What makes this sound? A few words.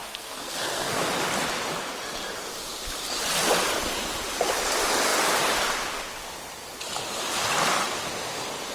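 waves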